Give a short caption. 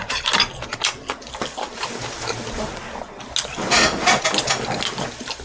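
Close-miked chewing of a mouthful of food, with irregular wet clicks and small crunches from the mouth.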